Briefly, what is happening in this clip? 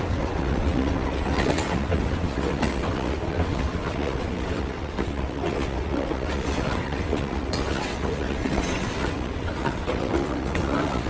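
N scale model trains running past on the layout track: a steady rolling rumble.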